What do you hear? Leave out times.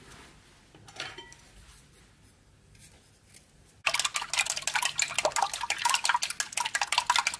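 Wooden chopsticks beating raw egg in a ceramic bowl, clicking against the bowl.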